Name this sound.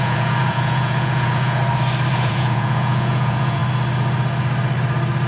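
diesel locomotive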